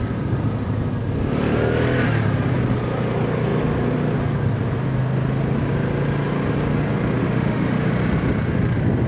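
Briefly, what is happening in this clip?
Vespa scooter engine running under way, heard from the rider's helmet with steady wind and road noise.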